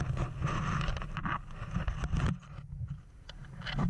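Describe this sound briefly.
Rubbing and knocking on a camera's microphone as it is carried by someone walking, with a heavy low rumble and many short knocks throughout.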